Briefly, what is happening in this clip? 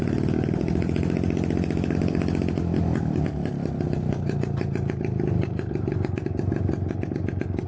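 Small engine of a Pengor Penguin amphibious ATV running with a rapid, steady putter under way.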